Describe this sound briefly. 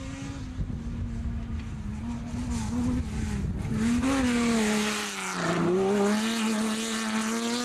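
Rally car engine drawing near and getting louder.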